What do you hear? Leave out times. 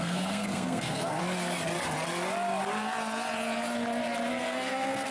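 Rally car engine taking a tight hairpin on a hillclimb.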